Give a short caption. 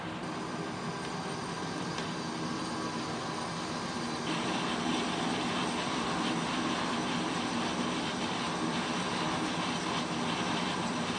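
Paseco window-type air conditioner running on fan speed 1.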